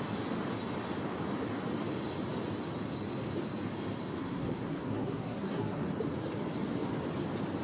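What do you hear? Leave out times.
Freight cars of a BNSF freight train (covered hoppers, tank cars and boxcars) rolling steadily past: a continuous loud noise of steel wheels running on the rails, with a faint steady high tone above it.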